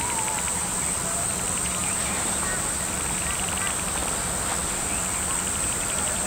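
Steady high-pitched insect drone, joined every second or two by short rapid chirping trills, with a few faint bird calls.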